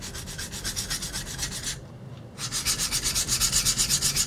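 Steel chef's knife blade scraped back and forth on a whetstone in quick, even strokes, about seven a second, with a short pause about two seconds in and louder strokes after it. This is the blade being ground down on one side to turn its double-bevel edge into a single bevel.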